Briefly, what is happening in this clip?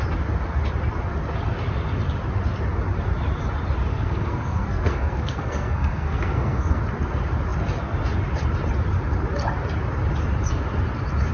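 Steady low background rumble, with faint light ticks scattered through it.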